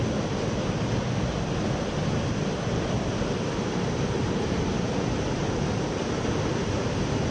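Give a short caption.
Waterfalls pouring down a narrow rock gorge: a steady rush of falling water.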